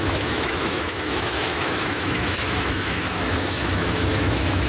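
Paintbrush scrubbing paint onto a canvas in a rapid series of short, rough swishes, over a low rumble of wind.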